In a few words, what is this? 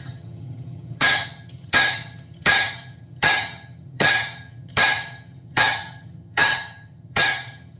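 hammer on anvil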